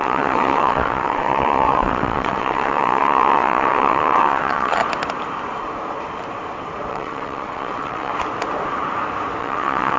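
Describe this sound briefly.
Traffic heard from a moving e-bike on the road.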